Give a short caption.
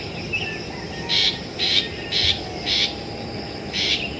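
Long-tailed shrike (pentet) calls.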